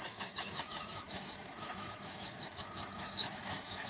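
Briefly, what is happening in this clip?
Large crawler bulldozer working, its diesel engine running under a steady high-pitched squeal.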